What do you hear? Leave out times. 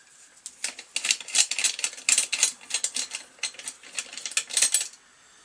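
Rapid, irregular metallic clicking of a hand-held 8 mm socket driver being worked back and forth on the muffler nuts of a chainsaw as they are unscrewed.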